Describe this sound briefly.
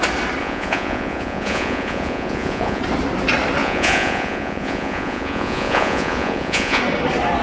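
Ice hockey play in a rink: scattered sharp clacks and thuds of sticks, puck and boards, with voices calling in the large, reverberant arena.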